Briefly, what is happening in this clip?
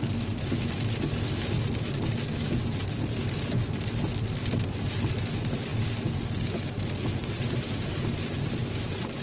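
Rain falling on a car's roof and windshield, heard from inside the cabin, over a steady low hum of the car and its tyres on the wet road. The sound stays even throughout, with no single loud event.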